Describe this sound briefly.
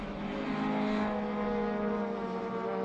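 Engines of several racing saloon and hatchback cars at speed on a circuit, their notes overlapping as cars follow one another. The pitches climb under acceleration and fall away repeatedly as the cars shift gears, brake and pass by.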